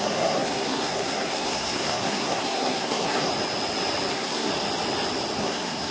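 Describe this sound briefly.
Tall waterfall in heavy flow: a loud, steady rush of falling water crashing into its plunge pool.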